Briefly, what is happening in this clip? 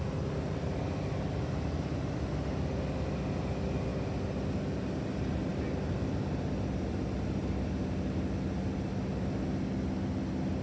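Piper Super Cub's air-cooled four-cylinder engine and propeller droning steadily in cruise, heard from inside the cabin.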